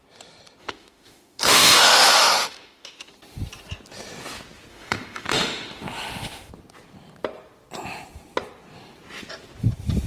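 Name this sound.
power tool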